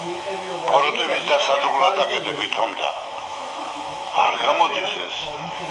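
Speech: a voice talking in two stretches with a quieter pause between them, sounding somewhat like a radio.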